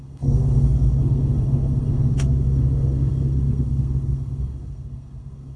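A vehicle engine's low steady rumble, jumping abruptly louder about half a second in and easing off toward the end. A brief high tick is heard near the middle.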